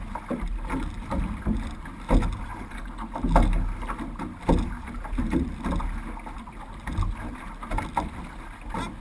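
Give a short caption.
Six-person outrigger canoe (OC6) under way: water swishing and splashing along the hull and wooden outrigger float.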